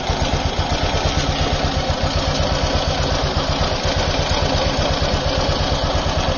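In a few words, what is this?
scooter engine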